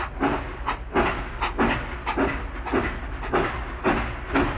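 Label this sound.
train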